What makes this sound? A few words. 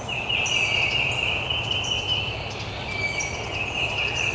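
turkey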